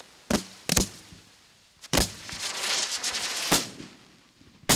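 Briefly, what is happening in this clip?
Professional fireworks display: a rapid, irregular run of sharp bangs from shells and cakes launching and bursting, broken by longer rushing washes of noise from effects breaking in the sky.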